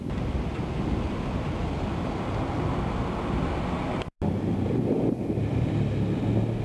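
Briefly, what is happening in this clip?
Steady wind buffeting the microphone, a continuous low rumbling noise.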